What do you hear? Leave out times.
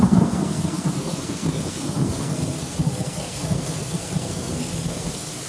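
Monsoon thunderstorm: steady rain hissing throughout.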